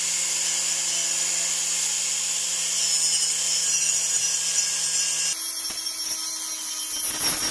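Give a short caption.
Angle grinder with a sanding disc spinning up and running steadily, sanding rust off a steel spatula blade clamped in a vise.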